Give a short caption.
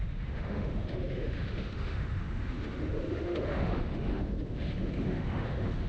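Heavy wind buffeting on a mountain bike's on-board camera as it rides fast down a dirt jump line, with tyres running on dirt and the bike rattling over the jumps.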